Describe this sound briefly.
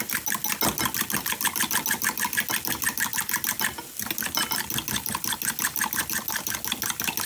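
A metal fork whisking eggs in a ceramic bowl.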